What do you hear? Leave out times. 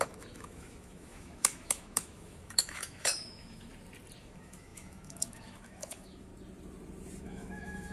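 Eggs tapped and cracked open over a plastic mixing bowl.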